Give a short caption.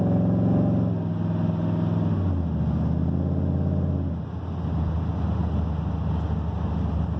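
Chevy/GMC dually pickup's engine and new exhaust heard from inside the cab while driving, running steadily with a few small changes in pitch.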